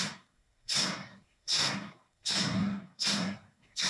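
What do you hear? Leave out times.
Kapalabhati pranayama (skull-shining breath).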